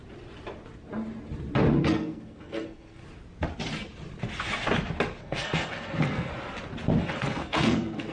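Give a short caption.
A toaster oven and its cardboard packaging being handled during unpacking: irregular knocks and bumps of metal and cardboard with rustling in between.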